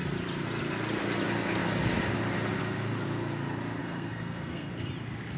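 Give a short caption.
Small birds chirping in short repeated calls.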